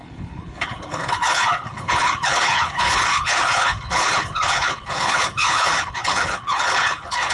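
Outdoor steel elliptical exercise machine squeaking rhythmically as it is pedalled, about two squeaks a second, starting about half a second in.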